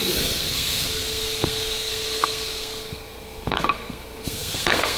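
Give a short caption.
Plywood drawer panels being set down and knocked onto stacks: a string of sharp, irregular wooden clacks, some in quick pairs, over a steady background hiss.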